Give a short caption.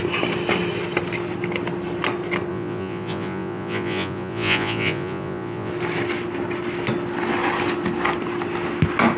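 Scattered clicks and metal clinks of a vacuum cleaner's chrome extension tube and plastic floor nozzle being handled and fitted together.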